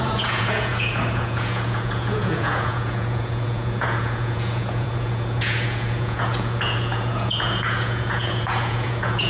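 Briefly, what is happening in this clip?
Table tennis balls clicking off paddles and the table in a rally, at an uneven pace, with further ball clicks from other tables in the hall. A steady low hum runs underneath.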